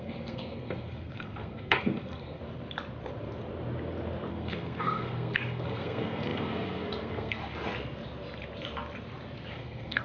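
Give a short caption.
Eating by hand: chewing with wet mouth clicks and lip smacks, and soft squishing as fingers mix rice and curry on the plate, in many short irregular ticks.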